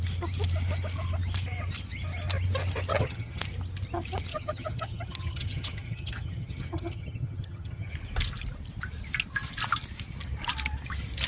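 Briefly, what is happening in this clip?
Chickens clucking in short, repeated calls, with scattered clicks and rustles from a cast net being picked over by hand.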